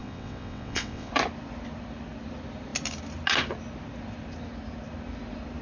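A few light clicks and taps of small metal fishing tackle (hooks, wire and a small pliers-like tool) being handled and set down on a hard tabletop, the loudest about three seconds in. A faint steady hum lies underneath.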